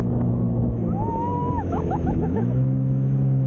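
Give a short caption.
Jet ski engine running under way, with water rushing past the hull.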